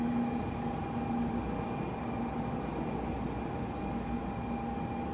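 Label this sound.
train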